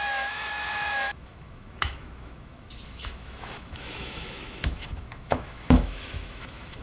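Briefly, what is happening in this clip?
Small bench power tools running on plywood parts in several short clips, each a steady whine at a different pitch.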